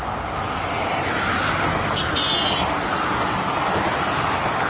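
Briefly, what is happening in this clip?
Road traffic.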